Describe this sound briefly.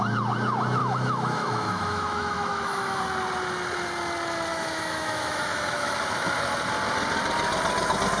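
Fire truck sirens over the rumble of the engines: a siren falling in pitch as it winds down.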